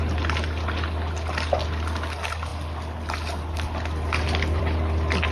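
Water lapping gently against a floating wooden dock, with small irregular splashes and drips from gulls dabbling on the surface, over a low steady hum.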